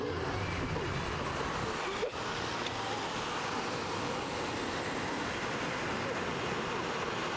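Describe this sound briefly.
Steady rushing, water-like noise on board the Timber Tower tumble-tower ride as it swings riders out over the water.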